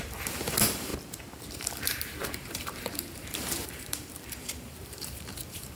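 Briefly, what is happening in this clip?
Hands squishing, stretching and folding thick slime loaded with clay, sprinkles and sequins.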